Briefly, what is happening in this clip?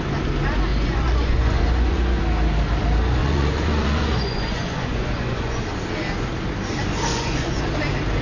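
Cummins LT10-245 diesel engine of a 1993 Leyland Olympian double-decker bus running as the bus drives, heard from inside the passenger saloon.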